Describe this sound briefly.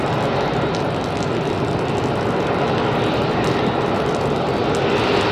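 Boeing 737-400's two CFM56-3 turbofan engines running at taxi power: a steady jet noise that swells and eases a little as the airliner taxis past.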